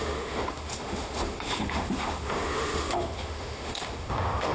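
Scattered faint clicks and light taps of hands handling parts at a diesel engine's front timing cover, with a few sharper ticks and a short rustle in the second half.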